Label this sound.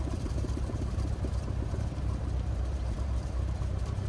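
airplane engine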